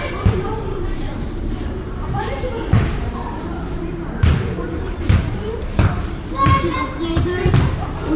velbert, friedrichstrasse, fussgängerpassage - velbert, friedrichstrasse, fussgaengerpassage
sonntägliche spaziergänger, kinder kicken ball auf kopfsteinpflster im hintergrund gesänge in kirche
soundmap nrw: social ambiences/ listen to the people - in & outdoor nearfield recordings